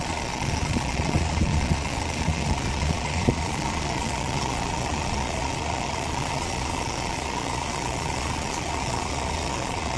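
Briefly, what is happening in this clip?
Heavy diesel engine running steadily at low revs, with a faint steady whine alongside.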